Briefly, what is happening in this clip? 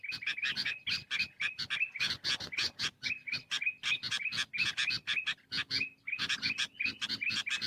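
Bulbuls calling in a dense, fast chatter of short, rapidly repeated notes: agitated sooty-headed bulbul calls mixed with ruby-throated bulbul, a combination used as a bird-trapping lure.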